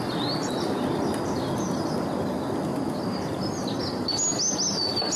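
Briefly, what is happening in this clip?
Small birds chirping over a steady outdoor background hiss.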